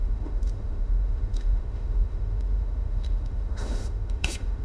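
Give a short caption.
A person chewing mouthfuls of instant noodles close to the microphone.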